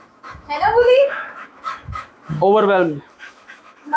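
A pit bull panting, with two short pitched voice sounds, one about a second in and one near three seconds.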